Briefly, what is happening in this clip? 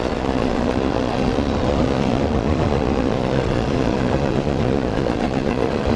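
Freight train of covered hoppers, tank cars and boxcars rolling past close by: steady loud rumble and clatter of steel wheels on the rails.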